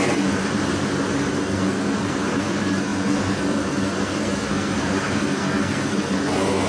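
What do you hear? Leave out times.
MC-130J Commando II's four Rolls-Royce AE 2100 turboprop engines. A steady low drone is heard inside the cockpit.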